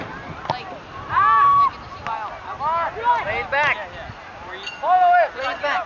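Several short shouted calls from voices on a soccer field, coming in separate bursts, with one sharp knock less than half a second in.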